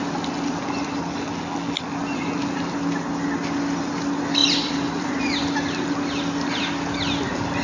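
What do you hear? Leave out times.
Park waterfowl and other birds calling.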